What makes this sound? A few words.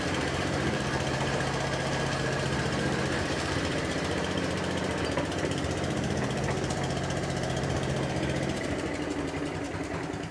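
lawn mower engine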